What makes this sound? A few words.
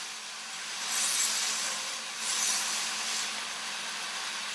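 belt sander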